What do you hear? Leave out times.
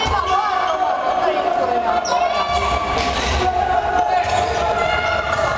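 Handball bouncing on a wooden sports-hall floor as players dribble, among shouting voices and crowd noise echoing in a large hall.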